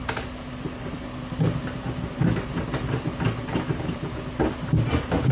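Irregular light clicks and knocks of a small screwdriver and screws working on the display frame of an HP ProBook 6570b laptop, with the screen lid being handled on a wooden desk. The knocks come a few at a time, bunched more closely in the second half.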